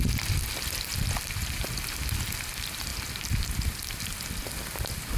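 Raw diced potatoes sizzling and crackling steadily in hot oil in a frying pan over a campfire, just after being tipped in.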